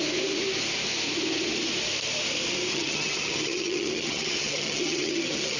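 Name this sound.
pigeon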